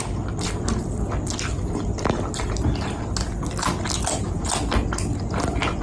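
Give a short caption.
A person chewing food close to the microphone, with crisp crunches from biting raw onion.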